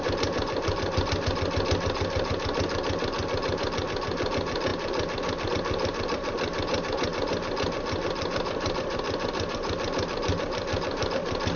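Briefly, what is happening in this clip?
Sewing machine running steadily at an even pace, its needle stitching through a thick fabric-covered rope coil to sew a reinforcing line around the base of a rope basket.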